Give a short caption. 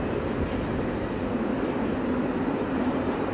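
Double-stack intermodal freight train's well cars rolling past on the rails, steel wheels clicking over the rail joints.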